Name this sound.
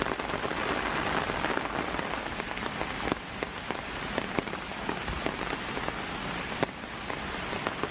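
rain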